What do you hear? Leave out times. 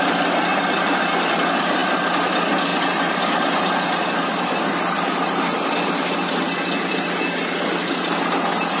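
Borewell drilling rig and its air compressor running: a loud, steady, harsh mechanical noise as compressed air blows water and rock slurry up out of the bore around the drill pipe.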